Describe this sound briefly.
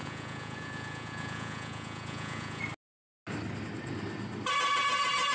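A bus engine idles with a steady low rumble.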